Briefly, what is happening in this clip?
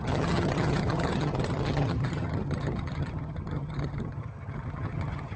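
Heavy wind buffeting the microphone over a low rumble, swelling and easing.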